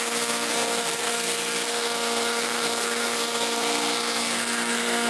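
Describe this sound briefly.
Electric bench motor spinning a Sand-O-Flex flap sanding wheel, its new 320-grit abrasive flaps rasping loudly against a scrap of wood that is held to it to wear down the sharp grit, over a steady motor hum.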